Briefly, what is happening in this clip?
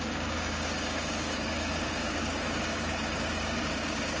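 John Deere 7530 tractor's diesel engine running steadily at low revs, a deep even hum.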